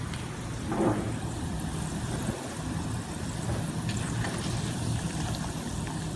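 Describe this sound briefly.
Soaked dal deep-frying in a wok of hot oil, a steady hiss, while a metal slotted ladle lifts the fried dal out and oil drains back into the pan.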